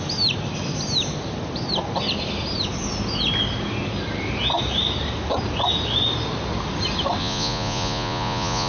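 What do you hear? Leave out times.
Chicks peeping in quick runs of high, falling notes.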